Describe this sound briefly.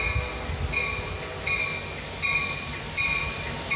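Capitol Corridor passenger train arriving.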